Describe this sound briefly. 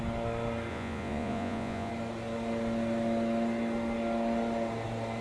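Diesel engines of a Hitachi Intercity Express bi-mode train running as it approaches, a steady drone made of several constant tones.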